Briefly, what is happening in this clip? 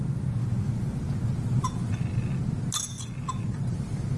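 Scattered light clinks of small metal lab items against a glass beaker and the bench.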